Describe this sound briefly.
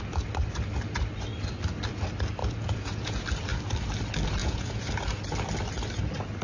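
Dry seasoning powder and salt being stirred and scraped around a stainless steel bowl.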